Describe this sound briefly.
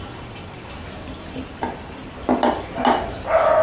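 Ceramic dishes clinking as a bowl of curry is tipped onto a plate of rice and food is handled by hand: three sharp clinks.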